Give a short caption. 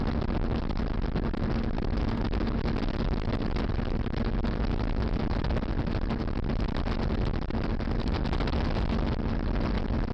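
Bass boat under way at speed: the outboard motor's steady drone, holding one even pitch, under a loud, dense rush of wind and water.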